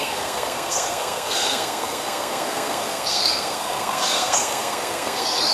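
Small birds calling in woodland: short chirps and quick rising whistles every second or so, over a faint steady hiss of background noise.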